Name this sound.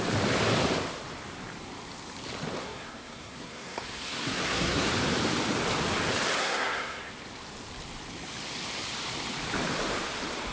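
waves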